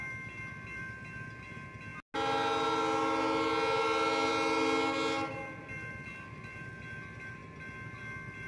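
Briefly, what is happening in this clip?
Coaster commuter train horn sounding the long-long-short-long grade-crossing signal, after a first brief blast, over steady crossing-bell ringing.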